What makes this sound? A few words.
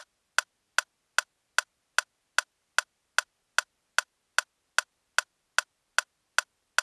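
metronome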